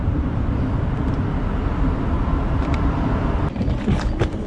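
Escalator running: a steady low rumble with a faint hum from the moving steps, which eases near the end, and a single sharp knock just after.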